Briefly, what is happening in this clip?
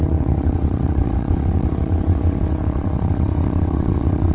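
ATV engine running steadily at a low throb while wading through deep water.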